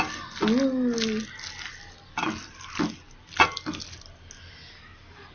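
Wet squelching of a bare hand squeezing and mixing mashed cauliflower and raw egg, in several irregular squishes that thin out near the end. A brief hummed, voice-like tone sounds about a second in.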